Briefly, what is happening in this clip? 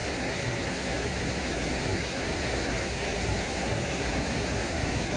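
Stream water rushing over a line of stepping stones: a steady, even rushing with no breaks.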